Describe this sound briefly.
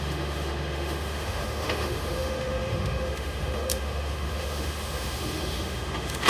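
Hitachi crawler excavator's diesel engine running steadily with a low hum, broken by several sharp knocks.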